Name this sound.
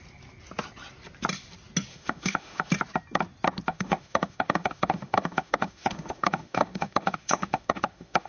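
cleaver chopping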